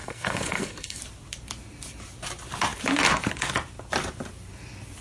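Heavy plastic of an MRE meal bag crinkling and rustling as the torn-open outer bag is pulled off and the wrapped contents are slid out and set down on a wooden table, with scattered clicks and taps. A short vocal sound about three seconds in; the handling grows quieter near the end.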